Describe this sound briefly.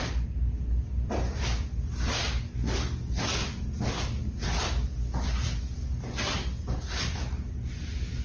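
Breath blown in short puffs through a drinking straw onto wet acrylic pour paint, a breathy hiss.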